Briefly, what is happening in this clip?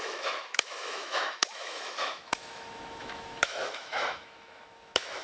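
Shotguns firing during a driven partridge drive: about seven sharp shots at irregular intervals, with a rustling, hissing noise swelling between them.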